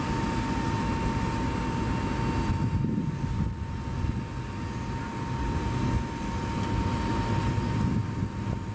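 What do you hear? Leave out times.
Aircraft engine noise.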